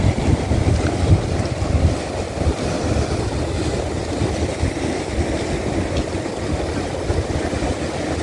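Wind buffeting the microphone in uneven gusts over the steady wash of surf breaking on rocks.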